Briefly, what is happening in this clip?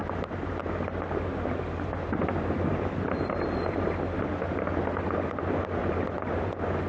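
Fireworks display: a dense, continuous crackle and popping of many shells bursting, with sharper cracks scattered throughout. A steady low hum runs underneath.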